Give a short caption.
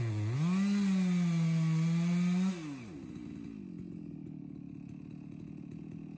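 Two-stroke chainsaw cutting into a dead standing tree at high revs, its pitch sagging and recovering as the chain bites into the wood.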